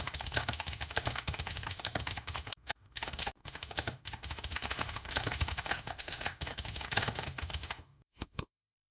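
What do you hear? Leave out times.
Rapid typing on a computer keyboard: a dense run of keystrokes with brief pauses between phrases.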